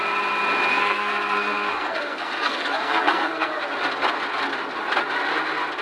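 Rally car engine at full throttle at high speed, heard from inside the cockpit, cutting off abruptly about one and a half seconds in as the car brakes hard on gravel. While it slows it is crackling and popping, with the anti-lag system active, and stones rattle under the car.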